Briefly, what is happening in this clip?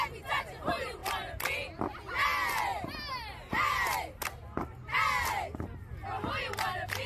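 A middle-school cheerleading squad shouting a cheer in unison, their voices broken up by frequent sharp hand claps.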